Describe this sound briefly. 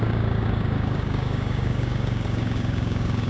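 Dirt bike engine running while riding, heard from the rider's seat, its pitch rising and falling a few times as the throttle opens and closes.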